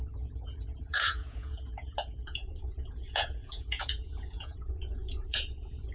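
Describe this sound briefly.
Hands handling and adjusting a tripod's center column, ball head and pan handle: scattered small clicks and taps, with a few louder sharp knocks, over a steady low hum.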